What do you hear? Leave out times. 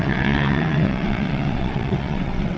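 Ford Ranger Raptor pickup driving slowly by at low speed, its engine and tyres on asphalt going steadily.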